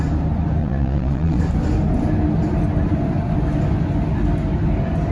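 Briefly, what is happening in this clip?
Cabin noise aboard a Scania K230UB single-deck city bus under way: the steady drone of its diesel engine and driveline mixed with road rumble, with a few light clicks and rattles from the body.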